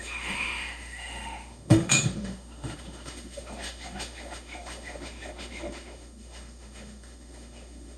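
Dishes being washed by hand at a kitchen sink: a sponge scrubbing and dishes and plastic containers clinking and knocking, with one loud clatter about one and a half seconds in.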